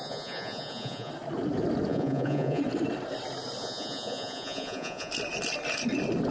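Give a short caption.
A scuba diver breathing through a regulator underwater.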